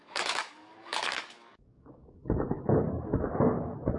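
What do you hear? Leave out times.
Electric airsoft H&K UMP firing on semi-auto: a quick run of about a dozen sharp shots.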